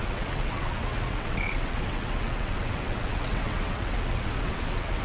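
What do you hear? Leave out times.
Insects chirring steadily in a high, finely pulsing drone.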